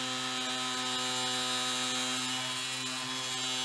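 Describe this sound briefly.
Handheld corded rotary tool running at high speed, cutting through a truck grille's mesh: a steady high whine with a grinding hiss.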